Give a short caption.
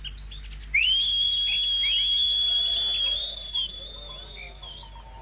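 Birds chirping.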